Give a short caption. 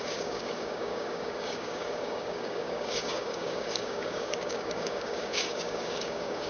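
Light clinks and scrapes of hand tools and steel parts being handled while a DoAll drill press's feed mechanism is taken apart, with an Allen key worked into a set screw, over a steady low hum.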